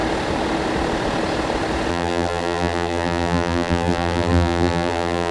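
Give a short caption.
Steady engine hum with a constant tone, unchanging throughout.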